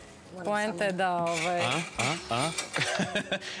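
A large kitchen knife slicing on a wooden cutting board, with a few sharp knocks and clinks of utensils, under people's voices.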